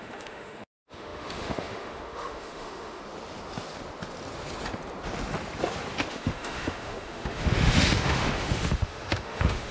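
Someone pushing on foot through dense ferns and brush: leaves and stems rustle and swish against clothing and the camera, with footsteps in the undergrowth. It gets louder for a second or two about two-thirds of the way through.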